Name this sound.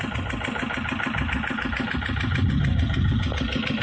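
engine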